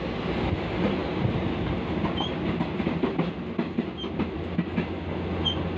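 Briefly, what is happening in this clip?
GE diesel-electric locomotive No. 4042's engine running steadily under load, heard from the coach coupled right behind it, along with the wheels rolling on the rails.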